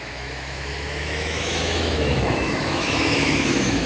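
Regional passenger railcar pulling away from a station stop, its engine running up and growing steadily louder, the low engine note shifting in pitch about halfway through.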